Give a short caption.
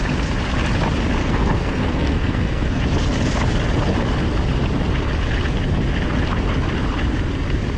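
Mountain bike on a rough trail: wind noise on the helmet camera's microphone, with the tyres and bike rattling over the ground.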